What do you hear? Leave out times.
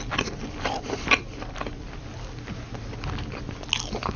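Close-miked chewing of a mouthful of chicken fajitas: irregular wet mouth clicks, smacks and soft crunches, going on throughout.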